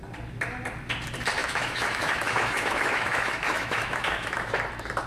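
Audience applauding: many hands clapping, swelling over the first second or two and dying away near the end.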